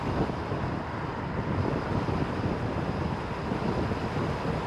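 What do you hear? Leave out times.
Car on the move: steady road and tyre noise, with wind buffeting the microphone in uneven gusts.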